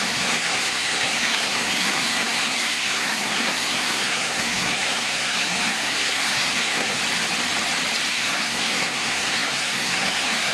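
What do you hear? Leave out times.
Water falling and splashing in a steady, even rush that does not change.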